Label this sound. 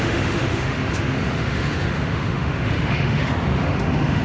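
vehicle engine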